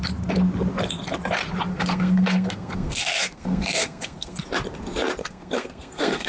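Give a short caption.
Close-miked mouth eating sounds: bites, wet clicks and smacks, and crunches in irregular bursts over a steady low hum.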